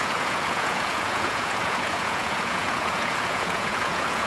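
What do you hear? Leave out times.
Clear stream water spilling a short drop over a log into a shallow pool: a steady splashing rush of falling water, unchanging throughout.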